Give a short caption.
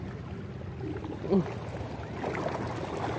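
Steady outdoor wash of wind and sea water on a rocky shoreline.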